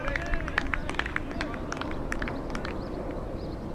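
Small birds chirping in quick, short, high notes, with a steady low outdoor background.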